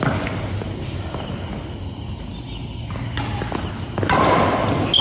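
Badminton rackets striking a shuttlecock in a rally: two sharp hits about a second apart near the end, the second the loudest, ringing in a large hall. Before them, only faint footsteps on the court.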